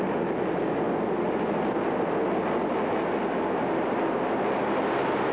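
Steady, dense rumble of many small racing engines running together in an indoor arena, with no single engine standing out.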